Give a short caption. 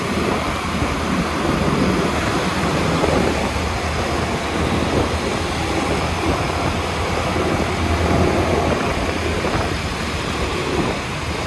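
Riding noise on a motor scooter in city traffic: wind on the microphone over engine and road noise.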